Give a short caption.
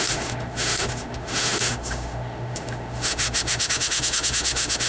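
A small painted door piece of a dollhouse microwave kit being sanded by hand on fine 220-grit sandpaper laid flat. First come a few separate single-pass scrapes.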